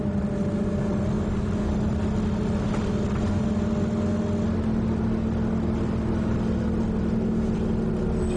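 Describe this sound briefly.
Scania OmniCity single-deck bus's engine and drivetrain heard from on board as the bus drives along: a steady low drone with a higher hum that rises and falls a little.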